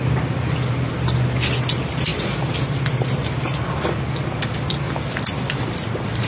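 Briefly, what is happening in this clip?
Soft eating sounds: irregular wet clicks and smacks of chewing and of fingers mixing rice and curry on a banana leaf.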